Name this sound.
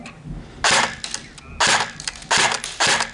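airsoft gun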